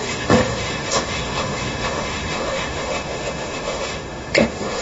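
A wooden spoon scraping four times, short and sharp, against the bottom of a cooking pot while butter is stirred as it melts.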